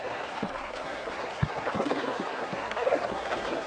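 Shallow, fast river water rushing and splashing around legs and a dip net as a foot stirs the stones of the riverbed to flush creatures into the net, with small scattered splashes throughout.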